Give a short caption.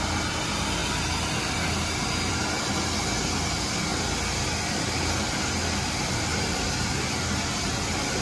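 Battery-powered leaf blower running steadily, a rushing hiss of air as it blows dust off the overhead feed lines and fixtures.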